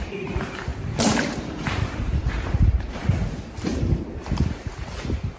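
Footsteps crunching on the gravel and ballast floor of a brick railway tunnel, at an uneven walking pace, with a louder crunch about half a second in.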